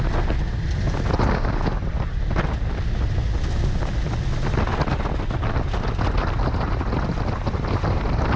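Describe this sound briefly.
Piper J-3 Cub's engine running at low power, heard from inside the cabin with heavy wind noise on the microphone, during the landing approach onto a grass strip.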